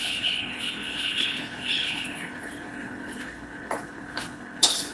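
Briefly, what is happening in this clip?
Hands picking shredded vegetables out of a stainless-steel bowl and scattering them over a pie in a metal baking tray.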